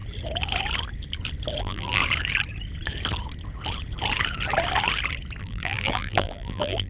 Underwater recording in Svratka river in Zidlochovice. I was recording in several different depths. It was from 3 meters to 10 centimetres. Temperature was -10 Celsius.
Jihomoravský kraj, Jihovýchod, Česko